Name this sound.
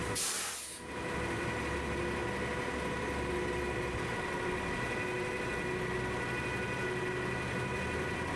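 bus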